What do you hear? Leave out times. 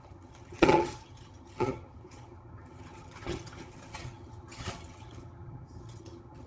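A few light knocks and clatters of kitchenware being handled.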